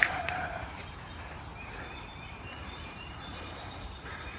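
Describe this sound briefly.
Outdoor ambience.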